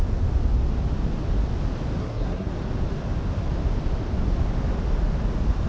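Wind buffeting the microphone with a deep rumble, over the steady wash of open sea water.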